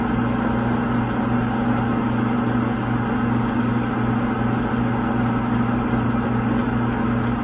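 Walk-in freezer's evaporator fans running: a steady electric hum with a low drone under an even whirring rush.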